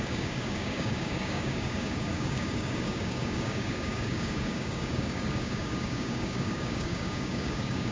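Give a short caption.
Steady cabin roar of a Boeing 787 in flight, its engines and rushing airflow heard from a seat by the window, with a faint steady whine over the top.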